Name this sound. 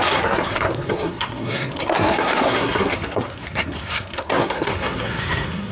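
falling soil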